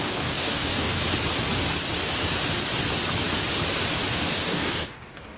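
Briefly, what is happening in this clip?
Heavy rain falling steadily on leafy trees and broad banana leaves, an even hiss.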